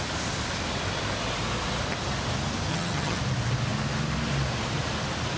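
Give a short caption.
Tram rolling along the rails: steady wheel and running-gear noise with a low motor hum, from a red Konstal 105N-series twin-car tram.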